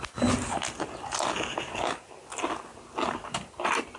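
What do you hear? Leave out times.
Close-up chewing of a mouthful of raw cabbage leaf wrapped around green papaya salad.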